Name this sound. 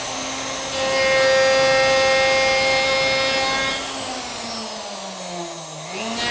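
router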